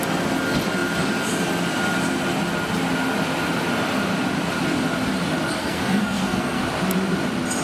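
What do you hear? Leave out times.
CP Series 2600 electric locomotive running light and moving off, with a steady electric hum that slowly fades as it draws away.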